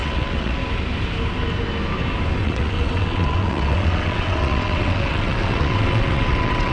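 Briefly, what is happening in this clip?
Busy city street traffic: a steady low rumble of engines and tyres.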